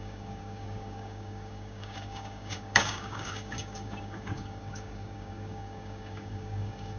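A sheet of rice paper being dipped into a bowl of warm water: a sudden splash about two and a half seconds in that trails off over about a second, over a steady low hum.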